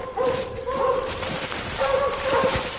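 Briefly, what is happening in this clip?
Hunting hounds baying nonstop at a treed mountain lion, several dogs' long, drawn-out calls overlapping, with footsteps crunching through deep snow.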